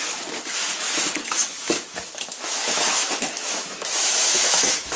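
Cardboard box and its packing rustling, scraping and knocking close to the microphone as the contents are pulled out, with a louder stretch of rubbing about four seconds in.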